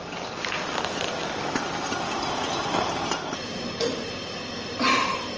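Pork belly slices sizzling in a hot frying pan: a steady hiss with scattered crackles and pops, and a brief louder burst near the end.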